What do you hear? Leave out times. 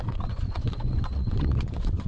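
Horses' hooves clopping on a rocky mountain trail: a string of irregular, overlapping knocks.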